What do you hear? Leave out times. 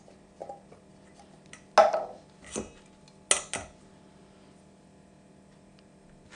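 Kitchen utensils being handled on a wooden board: scattered clinks and knocks of a knife, a stainless steel bowl and a mesh sieve.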